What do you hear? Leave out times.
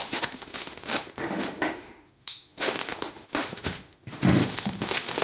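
Clear plastic wrapping crinkling and tearing as it is pulled and peeled off a parcel wrapped in pink anti-static foam: irregular crackling with a few short pauses and several louder, fuller handling bursts.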